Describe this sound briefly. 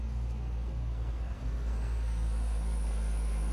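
Heavy dump truck loaded with sand, its diesel engine running steadily under way with a deep rumble.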